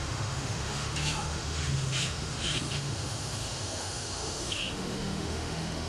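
Outdoor forest ambience: a steady low hum under a handful of short, high chirps spread over the first five seconds.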